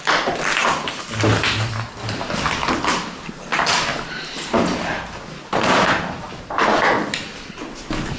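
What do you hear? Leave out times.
Footsteps crunching and scraping over loose rubble and broken debris, with irregular clinks and crackles.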